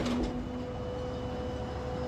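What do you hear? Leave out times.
Peterbilt rollback tow truck running.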